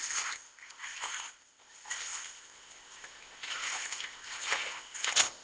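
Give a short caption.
Footsteps wading through shallow floodwater, splashing and sloshing with each stride.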